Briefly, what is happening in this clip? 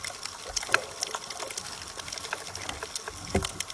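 Underwater sound on a coral reef.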